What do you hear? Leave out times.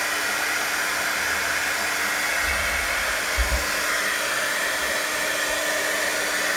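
Embossing heat tool running steadily: a fan-blown hiss with a steady motor hum, melting black embossing powder on a stamped image.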